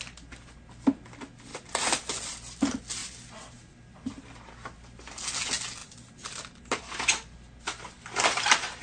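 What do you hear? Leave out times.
Irregular crinkling of foil wrapping and rustling, tapping and sliding of cardboard card boxes as they are handled and opened, in scattered flurries with a few sharper clicks, over a faint steady hum.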